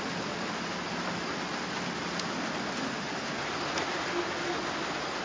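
Steady, even outdoor hiss of water-like noise with a faint thin high tone running through it and a couple of faint ticks.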